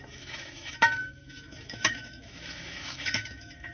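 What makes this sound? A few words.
metal pipe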